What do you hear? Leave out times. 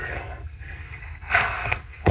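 A person breathing hard through a set of bear press-ups with donkey kicks.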